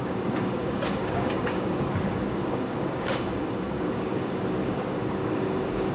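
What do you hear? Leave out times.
JCB backhoe loader's diesel engine running steadily under hydraulic load as the backhoe bucket presses against a large boulder, with a few sharp clanks and knocks.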